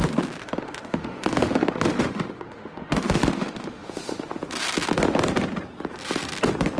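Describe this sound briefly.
A dense barrage of fireworks, with rockets bursting and firecrackers banging and crackling one on top of another.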